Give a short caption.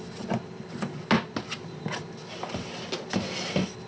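Objects being handled by hand: a string of irregular clicks and knocks, with two spells of rustling like packaging being moved. A faint steady hum sits underneath.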